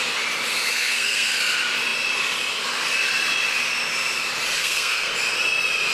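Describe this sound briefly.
Many weaned piglets squealing together, a continuous high-pitched chorus that swells and fades, with a faint steady hum underneath.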